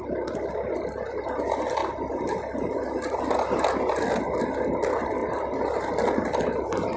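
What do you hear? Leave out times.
Motorcycle riding along a paving-block road: the engine runs steadily under the noise of the tyres on the blocks, with a constant irregular rattle and clatter as the bike jolts over the uneven surface.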